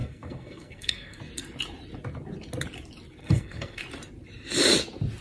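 Close-miked chewing and mouth sounds of a person eating with chopsticks, with scattered small clicks and a sharper knock about three and a half seconds in. A brief louder noise comes near the end.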